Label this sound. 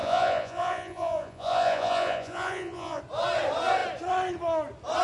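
crowd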